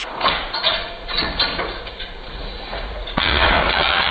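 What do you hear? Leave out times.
Knocks and thumps of a puppy's paws batting at the bottom of a door on a wooden floor. Later a metal baby gate suddenly clatters loudly as it tips over under a climbing cat.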